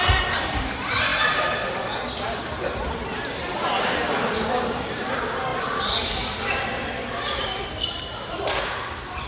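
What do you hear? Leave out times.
Badminton play in a large hall: repeated sharp hits of rackets on the shuttlecock and thudding footsteps on the wooden court floor, with voices in the background and the hall reverberating.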